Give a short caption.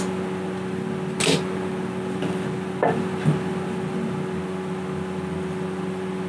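Steady low electrical hum.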